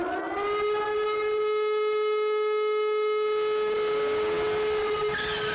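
Emergency-alert alarm siren of the civil-defense kind winding up to a steady high tone with many overtones and holding it. A second siren tone rises to join it about four seconds in, and a harsher, noisier sound cuts in near the end.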